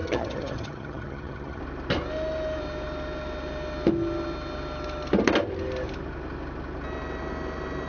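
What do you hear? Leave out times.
A tow truck's wheel-lift boom being folded up: a steady motor whine in several runs, each at a slightly different pitch, starting and stopping with a sharp click at each change, over a constant low hum.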